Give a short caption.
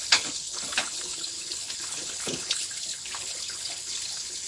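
Steady hiss of water trickling, with scattered light clicks and knocks.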